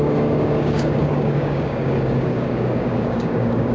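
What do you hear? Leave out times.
Hyundai Veloster N 2.0-litre turbocharged four-cylinder, swapped into a Hyundai Excel, running hard on track, heard inside the cabin.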